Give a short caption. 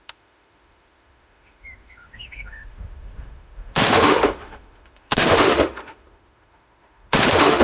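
Three 12-gauge blasts from a GForce GF12AR semi-automatic AR-style shotgun firing 2¾-inch buckshot.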